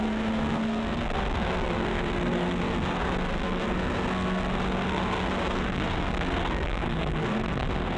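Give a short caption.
Opel Kadett race car's engine at racing revs, loud, heard from inside the car.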